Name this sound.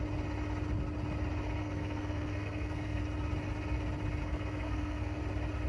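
lathe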